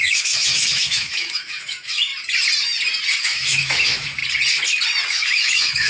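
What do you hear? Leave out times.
A flock of zebra finches calling all together: a dense, constant chatter of many overlapping short, high chirps as the birds crowd onto a dish of food.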